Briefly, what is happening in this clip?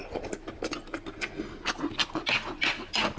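Close-up eating sounds: wide flat noodles being slurped and chewed.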